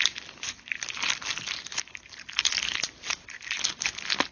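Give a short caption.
Clear slime packed with chunky faceted plastic gems being squeezed and kneaded by hand.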